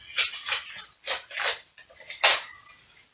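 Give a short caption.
Small folded paper slip being unfolded by hand: faint, irregular crinkling and rustling of paper.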